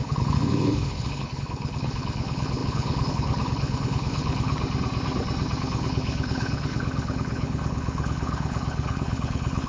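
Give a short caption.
Yamaha SRV250's air-cooled V-twin breathing through a SuperTrapp aftermarket exhaust, just started.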